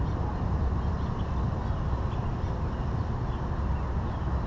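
Steady low rumbling background noise with faint, scattered bird chirps.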